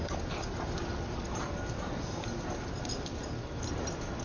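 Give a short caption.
An English bulldog and a Great Swiss Mountain Dog puppy play-fighting: dog noises with scattered short clicks and scuffles.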